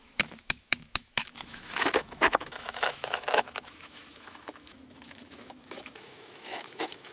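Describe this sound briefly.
A string of close-up handwork sounds: soil and stones scraped and knocked, with many short sharp clicks and knocks.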